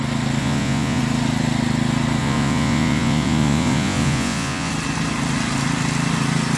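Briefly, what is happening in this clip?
Cub Cadet CC30H rear-engine riding mower running steadily as it drives across the lawn, cutting and bagging fallen leaves.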